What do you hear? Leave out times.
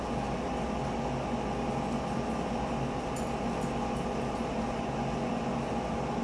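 Steady mechanical hum of a household appliance running, made up of several fixed pitches at an even level.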